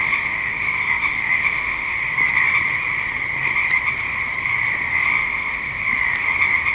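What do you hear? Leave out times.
Dense chorus of frogs croaking continuously, many calls overlapping into a steady unbroken sound.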